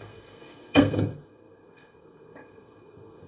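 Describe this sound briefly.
A stainless-steel lid set down on an appam pan.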